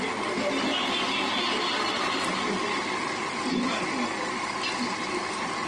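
Steady bubbling and trickling water from an air-driven box filter in a small aquarium, with a brief low sound about four seconds in.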